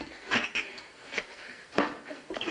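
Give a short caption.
A scuffle on a floor: a quick, irregular run of thumps, knocks and slams as two men grapple.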